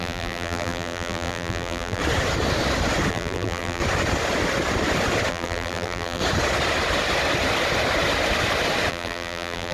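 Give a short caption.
Waterfall in flood: a loud, steady rush of falling water with a deep rumble underneath.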